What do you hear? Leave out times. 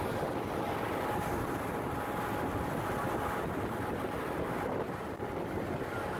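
A 1984 Scorpion 210 ski boat running steadily at cruising speed on its 350 MerCruiser V8 engine, mixed with the rush of the churning wake.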